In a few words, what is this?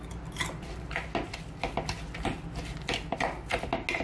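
vegetable grater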